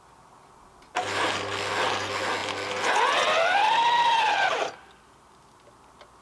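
Corded electric drill running as the drive of a home-built scooter, spinning its friction wheel against the rear tyre, which slips rather than grips. It starts suddenly about a second in, gets louder partway through with a whine that rises and then falls in pitch, and cuts off suddenly after about four seconds.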